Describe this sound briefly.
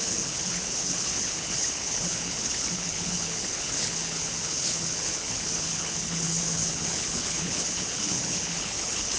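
Steady background hiss of room tone and recording noise.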